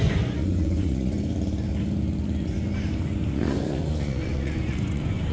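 Motorcycle engine idling, steady and low-pitched, with a short rise in pitch a little under four seconds in.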